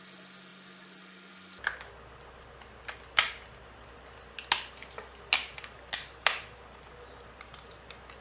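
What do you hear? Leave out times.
Sharp plastic clicks and snaps as a laptop battery pack's plastic casing is pried apart and its cylindrical cells are handled. The clicks come singly and in short clusters.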